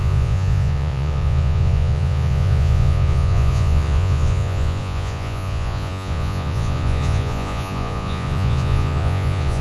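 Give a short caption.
Tractor engine running steadily under load, a low drone heard from inside the cab, rising and falling a little in level.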